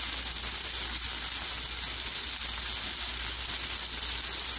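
Pork butt steaks and thick-cut yellow squash in melted butter sizzling steadily on a hot Blackstone flat-top griddle, an even hiss that does not let up.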